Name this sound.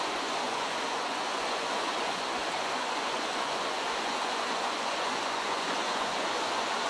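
stream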